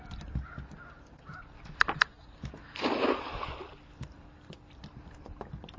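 A crow caws once, a harsh call about two and a half seconds in. Two sharp knocks come just before it, over faint handling sounds as the cast net's hand line is pulled in.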